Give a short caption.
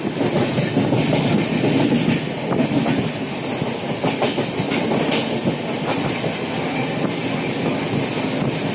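An LHB sleeper coach running at speed, heard from inside: a steady rumble and rush of wheels on rail.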